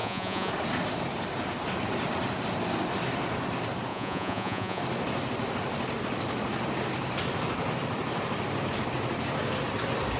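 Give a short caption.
Big Thunder Mountain Railroad mine-train roller coaster cars running along the track with a steady, even rattling rumble.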